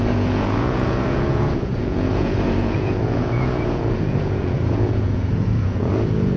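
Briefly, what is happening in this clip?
Single-cylinder four-stroke ATV engine running under load on a rough trail, its revs rising and falling with the throttle.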